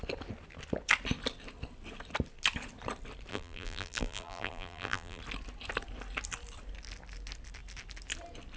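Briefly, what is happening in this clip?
Close-miked eating of a syrup-soaked sponge rasgulla: biting and chewing, with frequent sharp mouth clicks and smacks at an uneven pace.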